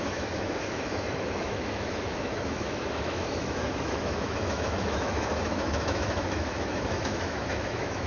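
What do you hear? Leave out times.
Double-stack intermodal container train's well cars rolling past: a steady rumble and clatter of steel wheels on the rails.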